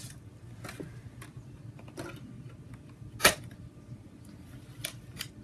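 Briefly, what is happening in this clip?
Scattered small clicks and taps from swapping install CDs in an iBook G3's optical drive tray.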